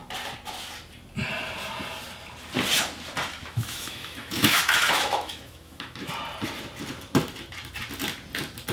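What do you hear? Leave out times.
Light scattered clicks and scrapes of plastic tile leveling clips being pulled and swapped under the bottom edge of a porcelain wall tile.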